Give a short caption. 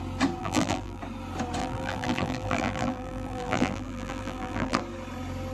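JCB 3DX Xpert backhoe loader's 49 hp diesel engine running steadily under hydraulic load while the rear bucket digs.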